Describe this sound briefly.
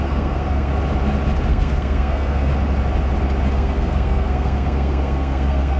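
Car cabin noise at steady highway speed: a constant low rumble of engine and tyres on the road, with no changes in pitch or level.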